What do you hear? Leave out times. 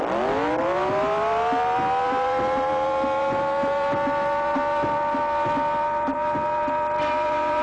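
Air-raid siren winding up from a low pitch to a steady wail. It holds the wail, sinks a little in pitch.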